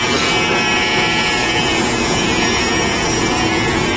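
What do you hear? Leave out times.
Electric hair trimmer running with a steady buzz while it cuts a client's hairline, shaping the line-up of a taper cut.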